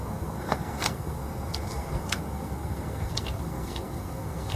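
Light, irregular clicks and taps from a fine paint brush, a plastic lure and its holding clip being handled over a plastic palette, over a low steady room hum.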